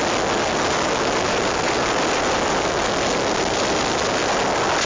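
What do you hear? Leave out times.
Motorcycle riding along the road, heard from a phone mounted on it: steady, very loud wind rush on the microphone over the engine running.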